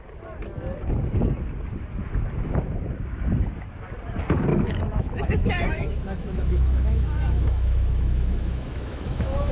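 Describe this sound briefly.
Choppy sea splashing around an outrigger boat.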